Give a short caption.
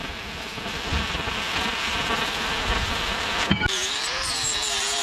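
Oxy-fuel cutting torch hissing steadily as it cuts through steel plate.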